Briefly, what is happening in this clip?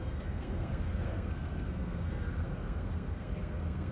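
Leyland Atlantean AN68/1R double-deck bus under way, its Leyland O.680 six-cylinder diesel engine running steadily with a deep, low hum.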